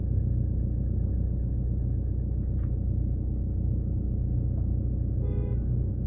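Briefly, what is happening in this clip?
Steady low rumble of a car engine heard from inside the cabin as the car idles or creeps in a queue.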